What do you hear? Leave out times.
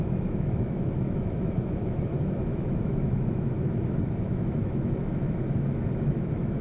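Steady low rumble of engine and road noise inside a moving bus, even throughout.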